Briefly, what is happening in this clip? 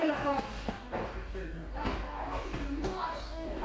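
Several people talking at once, mostly children's voices, with sharp slaps of punches landing on padded focus mitts scattered throughout.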